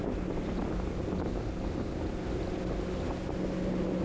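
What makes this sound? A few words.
motorboat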